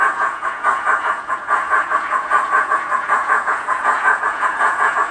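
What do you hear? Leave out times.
Model steam train running along the layout toward the listener: a rapid, even rhythmic beat with hiss, growing steadily louder as it draws closer.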